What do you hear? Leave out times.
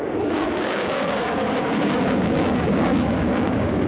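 Sukhoi Su-57 fighter's twin jet engines during a display flight: a loud, steady rumble.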